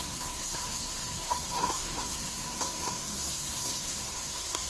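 Butter and chilli paste sizzling in a nonstick pan as boiled potato cubes are added: a steady low hiss, with a few light clicks and taps from the bowl and spatula against the pan.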